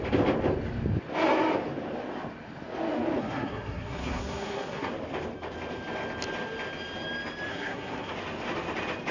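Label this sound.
freight train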